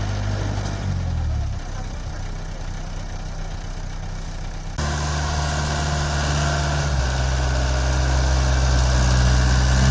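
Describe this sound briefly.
Yunnei 90 HP diesel engine of a four-wheel-drive articulated dumper tractor running.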